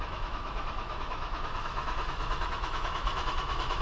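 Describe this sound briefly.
ČSD class 556.0 'Štokr' 2-10-0 steam locomotive working a passenger train, growing steadily louder as it approaches and runs past close by, with a tone falling in pitch as it nears.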